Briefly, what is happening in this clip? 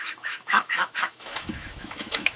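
A flock of ducks quacking.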